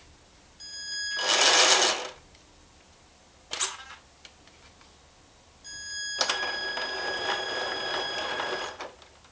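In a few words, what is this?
RC truck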